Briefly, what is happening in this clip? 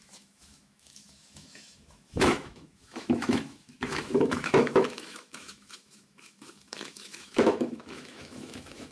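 Hands stretching, folding and squeezing slime mixed with eyeshadow: irregular wet squelches, pops and crackles, with a few louder pops scattered through.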